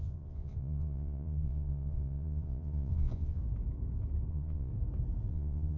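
2020 Nissan Altima S's 2.5-litre four-cylinder engine and CVT pulling the car away from a standstill to about 24 mph, heard inside the cabin. The engine hums at a low, near-steady pitch under a layer of road rumble.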